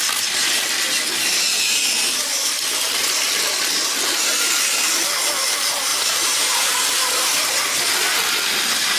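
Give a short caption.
Battery-powered toy trains, a TOMY Trackmaster Thomas and a Plarail Amtrak, running on plastic track: a steady high whirr of their small motors and gears, with light clicking of wheels over the track.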